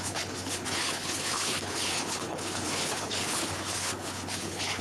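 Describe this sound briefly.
Nylon shell fabric of a down jacket rustling and swishing as hands press, smooth and lift it.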